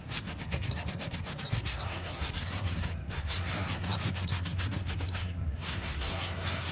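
Small hand brush scrubbing a cushion's upholstery in quick back-and-forth strokes, working spray-on OxyClean into a stubborn stain, with a few brief pauses.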